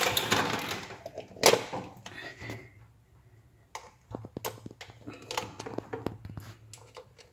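A plastic wall-socket cover plate scraping and rubbing against the wall box as it is pushed into place, with one sharp plastic click about one and a half seconds in. This is followed by a run of small clicks and ticks as a small screwdriver turns the centre screw of the antenna socket cover.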